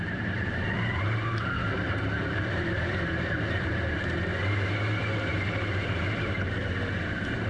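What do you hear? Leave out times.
Dirt track race car engine running hard, its revs climbing and dropping again and again as the car laps.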